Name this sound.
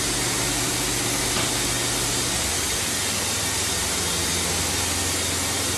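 spray gun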